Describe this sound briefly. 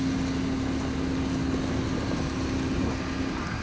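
Steady, loud rumble of a Boeing 737-800's CFM56 engines and airflow heard from inside the cabin.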